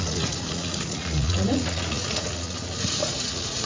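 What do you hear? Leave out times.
Drained, damp freekeh sizzling in a pan with frying onions while it is stirred with a spoon.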